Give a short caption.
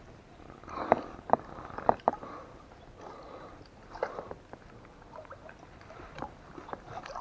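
Water sloshing and gurgling against the side of an inflatable PVC boat, with scattered knocks and taps against the boat.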